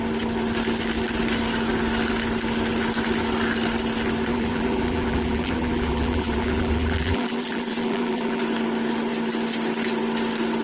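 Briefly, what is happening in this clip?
Fingers rubbing and pressing transfer-vinyl lettering onto a clear plastic bubble balloon: light, scattered scratching and tapping sounds.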